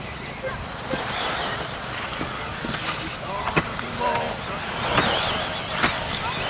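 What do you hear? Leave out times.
Electric 1/10-scale two-wheel-drive radio-controlled off-road buggies racing, their motors whining up and down in pitch, with spectators chatting in the background.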